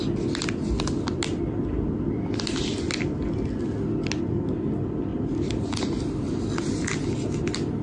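Steady low room hum with scattered light clicks and taps, heard in a small room.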